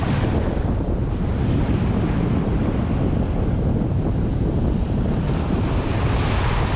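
Wind buffeting the microphone over waves breaking on a Great Lakes beach, a steady low rumble with surf hiss that swells near the end.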